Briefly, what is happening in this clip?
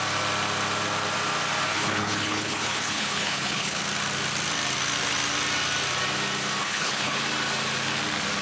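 60-inch zero-turn riding mower running steadily while mowing: a constant engine hum with a rushing noise from the cutting deck, the note shifting only slightly.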